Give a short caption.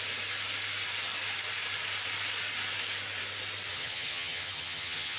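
Chanterelle mushrooms sizzling as they go into hot butter and oil with sliced leek in a frying pan, stirred with a silicone spatula.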